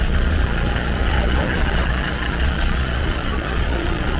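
Busy street-market ambience: a steady low rumble with faint voices of people talking in the background.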